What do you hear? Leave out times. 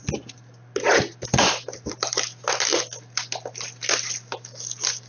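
Hands tearing open a box of The Cup hockey cards and handling its paper inserts and cards.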